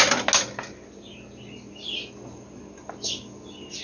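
Two sharp metallic clanks about half a second apart right at the start, a metal slotted spoon knocking against a pressure-cooker pot on the gas stove. Faint bird chirps follow in the background.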